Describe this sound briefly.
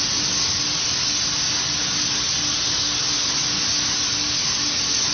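Airless paint spray gun spraying paint onto a wall.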